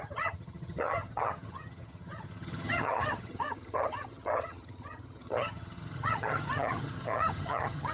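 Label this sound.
dog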